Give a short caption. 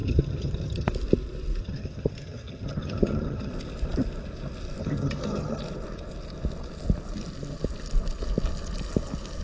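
Underwater ambience over a coral reef: a steady low rumble of water noise, scattered with many sharp clicks and crackles.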